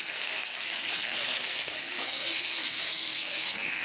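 Masala-coated tilapia pieces frying in shallow gingelly (sesame) oil in a pan over medium flame, a steady sizzle.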